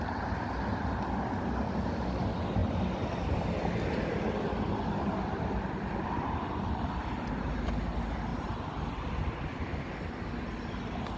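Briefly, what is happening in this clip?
Road traffic on a multi-lane street.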